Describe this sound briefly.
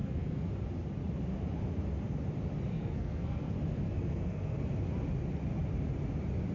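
Steady city street noise dominated by a low traffic rumble.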